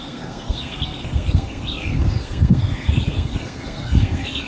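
Small birds chirping busily in the background, many short quick calls, with a run of soft low thumps from about a second in, the loudest near the middle.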